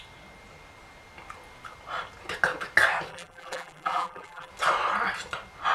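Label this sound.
whispering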